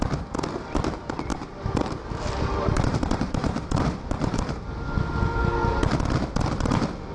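Fireworks display: aerial shells bursting with many sharp bangs in quick succession, the loudest about three seconds in.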